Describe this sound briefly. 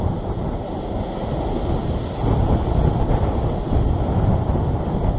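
Wind buffeting the microphone over ocean surf breaking and washing against rock ledges: a loud, steady, rumbling rush with no distinct events.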